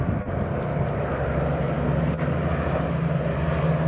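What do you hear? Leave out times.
Avro Lancaster bomber's four Rolls-Royce Merlin engines, with an escorting Spitfire and Hurricane, running steadily in a low formation flypast.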